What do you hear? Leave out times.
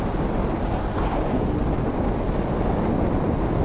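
Honda CB1000R's inline-four engine running at a steady cruise, mixed with heavy wind rush over the microphone. The loudness stays even throughout, with no gear change or rev.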